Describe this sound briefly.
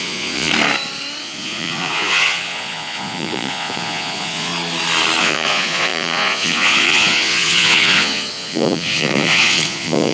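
Align T-Rex 600E Pro electric RC helicopter in flight: motor whine and main rotor blade noise rising and falling in pitch and loudness as it is flown through manoeuvres, with several short louder surges.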